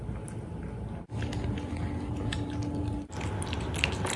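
Cats eating wet food from metal bowls: soft chewing and lapping, with a run of small wet clicks that gets louder and busier near the end.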